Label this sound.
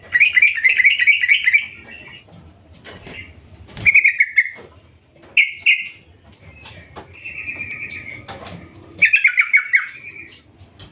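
bulbul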